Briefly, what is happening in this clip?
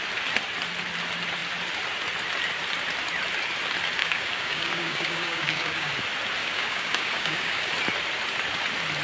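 Steady light rain falling on forest leaves and leaf litter, an even patter with scattered small drop ticks.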